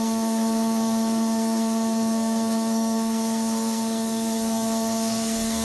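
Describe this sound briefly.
Hammer-mill crusher running steadily, grinding PS balls to powder: a constant hum with several overtones over a steady hiss.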